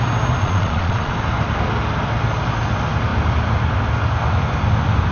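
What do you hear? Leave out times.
Heavy wrecker tow truck's diesel engine running steadily while it winches a car up on its cable.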